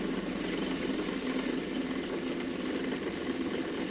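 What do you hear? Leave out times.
Bench grinder running unloaded with a steady motor hum and whir.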